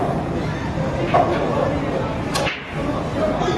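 Pool break shot: a sharp crack as the cue drives the cue ball into the racked balls, then another sharp ball-on-ball click about a second later, over murmured chatter.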